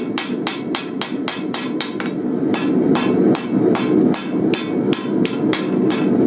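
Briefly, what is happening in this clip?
Hand hammer striking a red-hot steel blade on an anvil, forging a knife from an old file: a long run of rapid, evenly paced blows with a few short breaks.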